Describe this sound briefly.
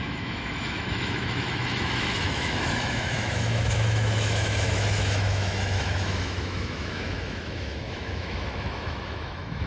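Lockheed KC-130J Hercules with four Rolls-Royce AE 2100 turboprops passing low overhead on approach, gear down.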